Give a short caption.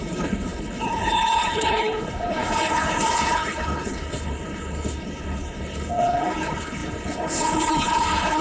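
Train horns blowing in several long blasts over the running rumble of a moving Indian Railways passenger train.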